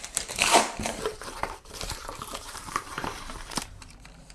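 A cardboard parcel being opened by hand: the flaps and packing crinkle and rustle, with scattered small knocks. The handling is busiest in the first second and grows quieter toward the end.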